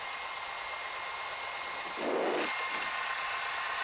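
Cessna 172's engine and propeller running steadily at low power, heard from inside the cabin, with a short louder swell about two seconds in.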